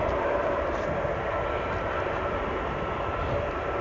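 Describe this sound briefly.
Airbus A321neo airliner taxiing, its twin turbofan engines running steadily at low power, with faint steady tones over the rumble.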